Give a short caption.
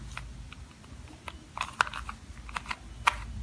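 Plastic Rubik's cube being twisted by hand: quick, irregular clicks and crunchy rattles as its layers turn.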